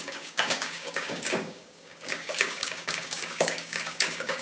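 Wire whisk stirring yogurt and Schmand in a plastic bowl: irregular wet clicks and scrapes of the wires against the bowl, with a short pause about two seconds in.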